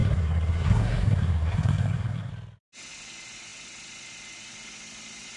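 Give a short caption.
Polaris RZR XP Turbo side-by-side engine running under load as it crawls over a rock ledge, its pitch rising and falling with the throttle.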